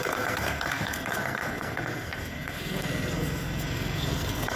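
A small group clapping unevenly by hand for about two and a half seconds, the claps thinning out, during a garlanding. Then a steady low hum, with two last claps near the end.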